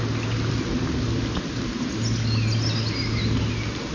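Steady outdoor rushing noise with a low rumble, over which a small bird sings faintly, a short run of high notes stepping downward about two seconds in.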